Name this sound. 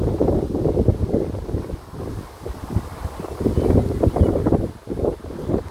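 wind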